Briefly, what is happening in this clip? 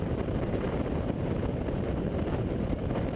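Motorcycle engine running under way, mixed with a heavy rush of wind on the microphone.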